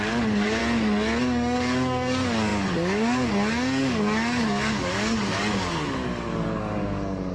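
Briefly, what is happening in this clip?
Ski-Doo Freeride's 850 E-TEC two-stroke twin revving up and down over and over as the snowmobile is blipped and wheelied through deep powder.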